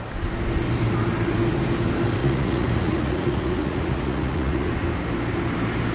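A steady engine hum that starts about half a second in and holds at one pitch, over a haze of noise.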